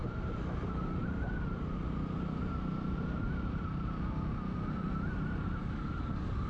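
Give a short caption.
Motorbike riding along a city road.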